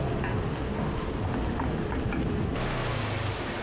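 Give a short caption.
Spicy chicken feet stir-frying and sizzling in a hot pan.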